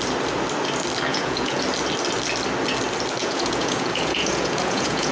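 Cooking oil heating in a small steel pan over a gas burner: a steady hiss with faint, scattered crackles.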